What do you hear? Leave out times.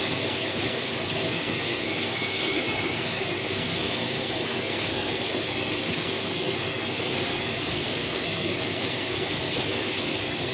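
Steady drone of factory machinery: an even noise layered with several constant hums.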